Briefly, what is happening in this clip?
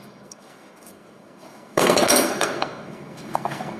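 Hammer blows on a copper punch, knocking the crash-bent steel saddlebag mount of a BMW R1100S back into shape against copper vise jaws.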